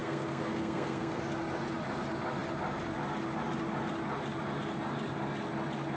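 Automatic full-embossing napkin folding machine running at speed: a steady mechanical hum with a constant drone and a faint regular ticking, about three ticks a second.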